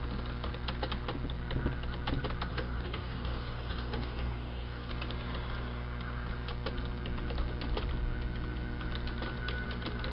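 Computer keyboard typing in quick runs of key clicks, with short pauses between runs, over a steady low electrical hum.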